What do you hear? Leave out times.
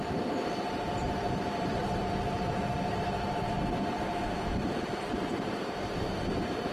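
Tohoku Shinkansen bullet train approaching at speed.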